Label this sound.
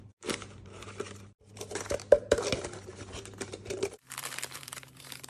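plastic packaging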